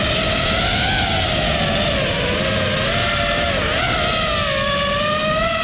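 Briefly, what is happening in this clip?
FPV quadcopter's brushless motors and propellers whining, the pitch rising and dipping with throttle, over rumble of wind on the onboard microphone.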